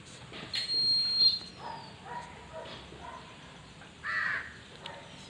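Birds calling in the background: a louder call about half a second in, fainter calls after it, and another clear call near the end.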